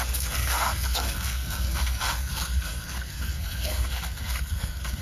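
Aerosol can of foaming coil cleaner spraying onto an air conditioner condenser's coil fins: an irregular hiss coming and going in short bursts, over a low steady rumble.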